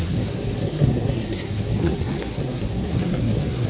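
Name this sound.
thunder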